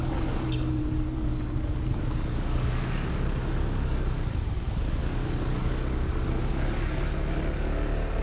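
Steady engine and road noise from a moving road vehicle.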